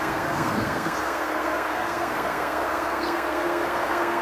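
Steady droning tone with a fainter, higher overtone over a low hiss. Birds give several short, high chirps.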